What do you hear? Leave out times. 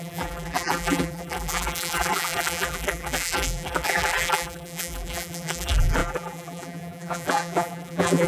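A cardboard trading-card hobby box being opened and its foil-wrapped card packs pulled out and stacked. The foil wrappers crinkle and rustle in bursts, with light taps and clicks.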